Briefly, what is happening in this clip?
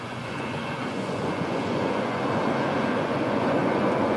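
A train's running noise, an even rushing rumble that grows slowly louder as the train approaches.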